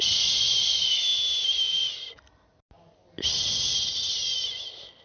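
A person's long 'shhh' shushing sound to lull a baby to sleep, given twice, each lasting about two seconds, with a short quiet pause between.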